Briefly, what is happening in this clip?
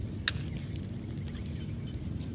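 Small open wood fire crackling, with scattered sharp pops.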